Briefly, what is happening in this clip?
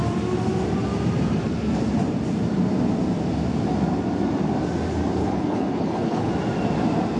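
Lisbon Metro ML99 electric trains. One pulls away from the platform.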